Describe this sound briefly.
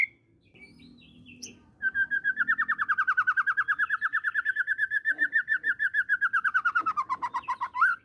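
White-rumped shama (murai batu) singing loud, varied whistled phrases and sharp notes.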